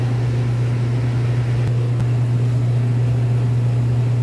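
A loud, steady low machine hum that does not change, like a motor or fan running.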